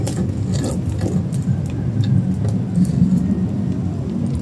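Firewood burning strongly in a clay stove, crackling with irregular sharp snaps over a low steady hum.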